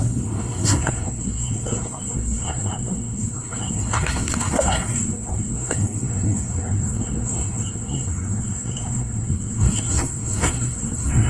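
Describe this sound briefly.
A hooked catfish splashing and thrashing at the water's edge as it is hauled out by hand line.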